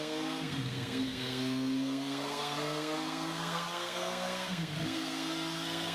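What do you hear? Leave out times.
Triumph Street Triple 765's inline three-cylinder engine running through a Scorpion Serket Taper exhaust on a rolling-road dynamometer.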